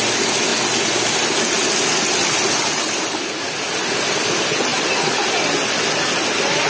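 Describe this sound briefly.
Shallow rocky stream rushing and splashing over stones, a steady rush of water.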